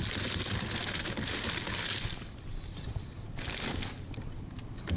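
Rattling and clicking against the plastic deck and storage hatch of a small round fishing skiff as a caught speckled trout is stowed, ending in two sharp knocks near the end.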